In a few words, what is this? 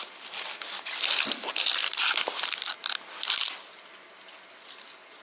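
plastic wrapper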